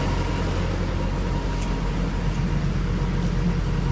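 Truck engine idling: a steady low rumble.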